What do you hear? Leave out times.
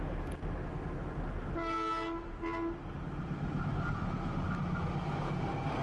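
Indonesian diesel locomotives sounding their horns, the horn signal Indonesian railways call semboyan 35, in several short blasts. Underneath runs the steady rumble of the diesel engines and the train rolling on the rails.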